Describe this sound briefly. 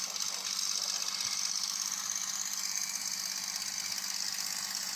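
An engine running steadily.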